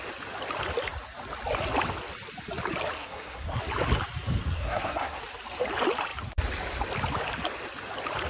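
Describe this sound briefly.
Bare feet wading through ankle-deep seawater.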